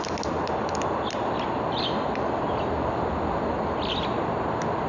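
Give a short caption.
Crinkling and crackling of a plastic-wrapped self-heating pack handled in the hands, in several short bursts.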